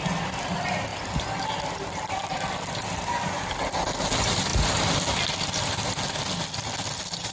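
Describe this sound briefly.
Marinated pomfret pieces sizzling on a hot grill pan as they are laid down.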